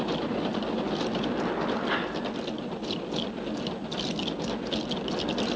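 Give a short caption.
A passing train: a steady rumbling that slowly builds.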